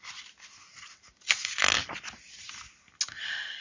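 Paper page of a picture book being turned by hand: a faint paper rustle about halfway through, then a short tap and a soft swish near the end.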